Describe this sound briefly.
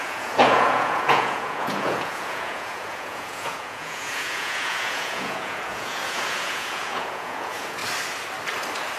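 Ice hockey practice on an indoor rink: skates scraping the ice.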